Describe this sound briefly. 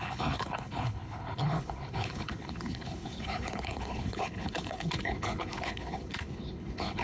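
An American bully dog panting while gnawing on a weathered wooden plank, with a run of sharp cracks and snaps as the wood splinters.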